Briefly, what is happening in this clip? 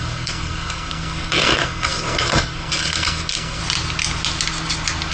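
Scattered small clicks and ticks of a hex driver and hard plastic RC buggy suspension arms being handled on a workbench, as droop screws are driven into the arms, with a few louder knocks of parts set down. A steady low hum runs underneath.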